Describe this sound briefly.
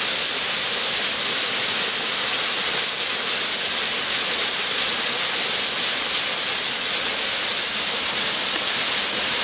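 Small woodland waterfall pouring down a rocky cascade into a pool, a steady, even rush of falling water with a bright hiss.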